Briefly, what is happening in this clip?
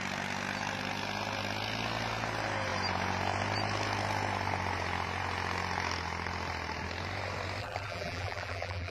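New Holland farm tractor's diesel engine running steadily under load as it pulls a tillage implement through the soil.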